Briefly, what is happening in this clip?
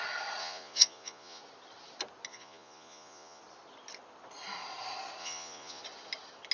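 Scattered metallic clicks and clinks from a brake-line flaring tool, its clamping bar and yoke being handled and fitted onto a new brake line, with a few short rustling scrapes in between.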